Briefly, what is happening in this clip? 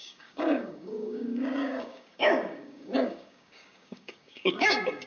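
Puppy barking in short, sharp barks.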